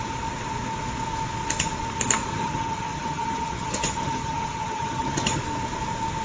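A handful of sharp computer pointer-button clicks, two of them in quick succession about two seconds in. Under them a steady high-pitched whine runs without change.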